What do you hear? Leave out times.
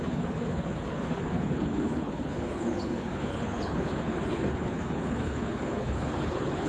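Distant UH-60 Black Hawk helicopter: the steady low drone of its rotor blades, heard from far off.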